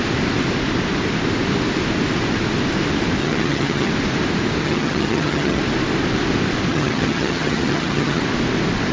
Island Štvanice, Praha, Česko - Water rolling over the Weir on the Vltava river
Water rolling continuously over the weir on the Vltava river by the hydroelectric power plant on the tip of the Štvanice island. Recorded on Zoom H5 with the SSH6 shotgun mic.